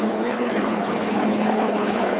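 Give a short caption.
A field of Lightning Sprint cars racing on a dirt speedway oval, several engines running together in a steady, loud drone. Engine notes rise and fall as cars accelerate out of the turns and pass.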